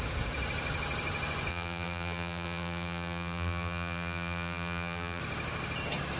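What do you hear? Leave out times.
An engine running steadily at an even speed, with a thin high whine over it.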